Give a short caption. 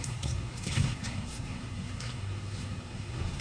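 Raw duck pieces being rubbed and rinsed by hand in a plastic bowl of water in a stainless steel sink: irregular splashing, sloshing and dripping.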